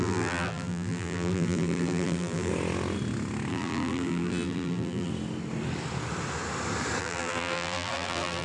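Road traffic passing close by: vehicle engines running, with one vehicle going past loudest about seven and a half seconds in, its tyre noise swelling and then fading.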